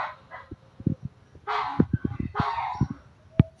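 Great kiskadee giving two short, harsh calls, the first about two seconds in and the second just under a second later, with a few soft taps around them.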